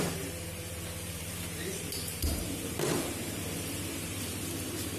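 Metal cookware clanking in a kitchen: a few sharp knocks and one dull thump, spaced out over a few seconds, above a steady low hum.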